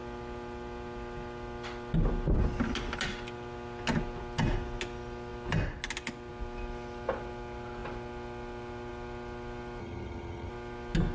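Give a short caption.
Click-type torque wrench ratcheting and clicking as crankcase bolts are tightened to 25 foot-pounds on an Arctic Cat 800 snowmobile engine.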